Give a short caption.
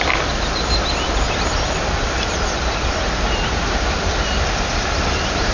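Outdoor ambience of birds chirping here and there over a steady hiss and low rumble.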